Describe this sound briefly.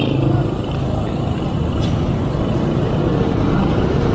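A motorcycle riding through street traffic.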